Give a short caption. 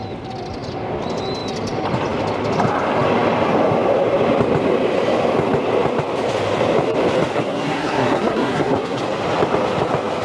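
A JR Hokkaido 721 series and 733 series electric multiple-unit train passing close by, its wheels clicking over the rail joints.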